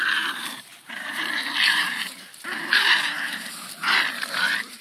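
Staffordshire Bull Terrier puppies growling in play during tug-of-war over a rope toy, in about four rough bursts of roughly a second each.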